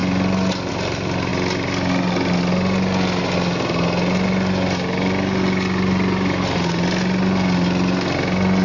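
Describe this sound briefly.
Walk-behind gas push mower's small engine running steadily at full throttle as it cuts through thick, weedy grass, its pitch dipping slightly now and then.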